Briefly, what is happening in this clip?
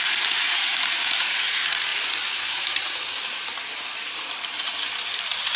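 Model train coaches rolling past on the layout's curved track.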